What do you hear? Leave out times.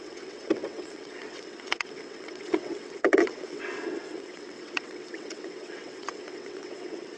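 Scattered light taps and knocks from unhooking and handling a small flathead catfish in a boat, over a steady low rushing background.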